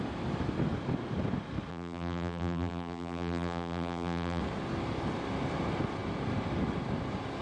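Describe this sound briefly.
Daelim Citi 100 small motorcycle being ridden, its engine running steadily under heavy wind noise on the microphone.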